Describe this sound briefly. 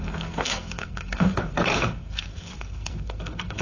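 A few separate sharp clicks and knocks of a charger's cable and plug being handled on a tabletop.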